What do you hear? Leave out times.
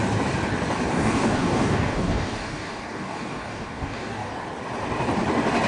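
Electric locomotive of an Indian Railways express sounding its horn.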